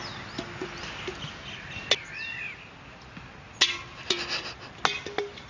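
A few sharp knocks at uneven intervals, some with a short ring after them, with a bird chirping briefly about one and a half seconds in.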